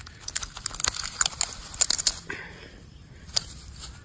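Nickel strip being pulled off spot-welded 18650 cells with pliers: a quick run of sharp snaps and crackles as the spot welds tear loose, then one more snap near the end.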